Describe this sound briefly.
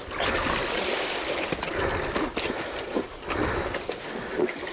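Sea water washing and splashing against shoreline rocks, with scattered knocks and handling noise close to the microphone.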